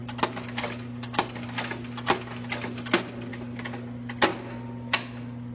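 Closing springs of a GE AKD Wavepro low-voltage power circuit breaker being charged by hand with its charging handle: ratcheting clicks, a sharp clack about once a second among lighter clicks, stopping about five seconds in. A steady electrical hum runs underneath.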